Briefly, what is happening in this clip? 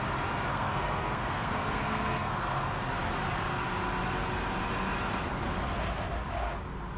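Inside the cabin of a BMW 328i F30 at track speed: its turbocharged 2.0-litre four-cylinder engine under hard load, the engine note rising and falling with the throttle and gears, over steady wind and tyre roar.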